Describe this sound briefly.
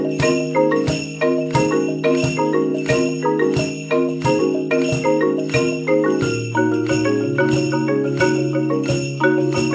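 Korogi marimba played four-hands by two players: a repeating pattern of mallet notes over a low bass line.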